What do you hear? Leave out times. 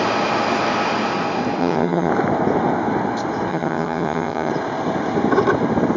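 Junkers Ju 52 trimotor's three radial propeller engines running as the plane moves along the runway. The sound grows steadily louder.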